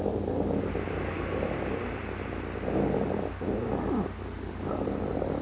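A person imitating an annoyed wolf's growl: a low, rasping growl drawn out in several long stretches with short breaks between them.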